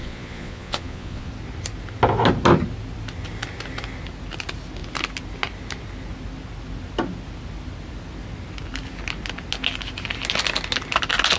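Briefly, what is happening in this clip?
Packaging crinkling and tearing: the paper lid peeled off a plastic microwave noodle tray and foil seasoning packets handled, with a few sharper knocks.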